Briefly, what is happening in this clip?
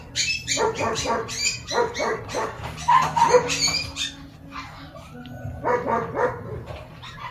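Newborn Shih Tzu puppies squeaking and whimpering in short, irregular high cries.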